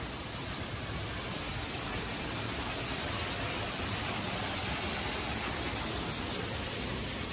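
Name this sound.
noise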